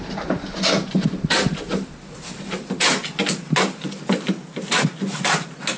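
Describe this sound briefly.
Crackling and rustling of an old MK1 Golf cabriolet's fabric hood and interliner being pulled back by hand from the roof frame, with many irregular sharp snaps and clicks.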